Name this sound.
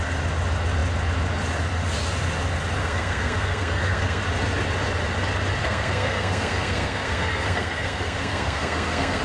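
passenger train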